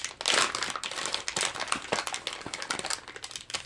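Crinkling of a PowerBait soft-plastic bait pouch being opened and handled: a dense run of crackles, loudest about half a second in, that stops abruptly near the end.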